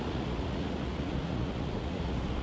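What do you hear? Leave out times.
Heavy storm surf, driven by an offshore hurricane, crashing and washing against a concrete sea wall, with wind buffeting the microphone.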